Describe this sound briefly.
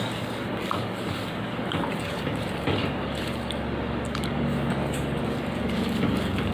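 Wet, squishy eating sounds of fingers mixing rice with dal and paneer-potato curry on a plate, with a few scattered small clicks.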